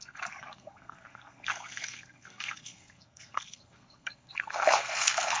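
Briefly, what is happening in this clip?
Shallow river water splashing and trickling as hands scoop it and wash mud off legs, in irregular bursts.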